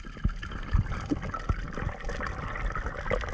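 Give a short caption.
Underwater sound picked up through an action camera's housing: water rushing and gurgling as the swimmer moves, with scattered sharp clicks and knocks.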